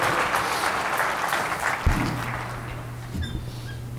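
Audience applause fading away over the first two seconds. A single low thump about two seconds in is followed by a steady low hum.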